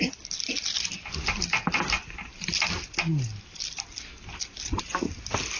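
Vinyl pool liner crinkling and rustling as a white frame pole is worked along its top sleeve, with scattered clicks and knocks of the pole and fittings.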